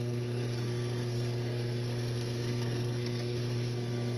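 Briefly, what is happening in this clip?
Small metal lathe running at a steady speed with an even hum, spinning an antique sewing machine handwheel while oiled suede leather is pressed against it to burnish the metal.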